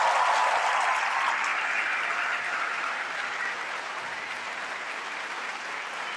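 A large audience applauding, loudest at first and easing slightly after a couple of seconds.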